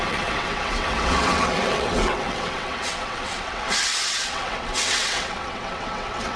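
Truck engine running under the raised dump bed, with several short bursts of hissing air, two longer ones about three and a half and four and a half seconds in.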